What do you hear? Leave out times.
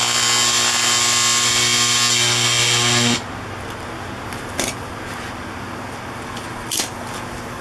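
Electric arc of a homemade arc furnace buzzing and crackling with a strong mains hum as it melts cobalt powder into a bead.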